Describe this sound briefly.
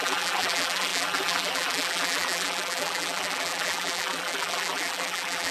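Rain falling in a steady, even hiss.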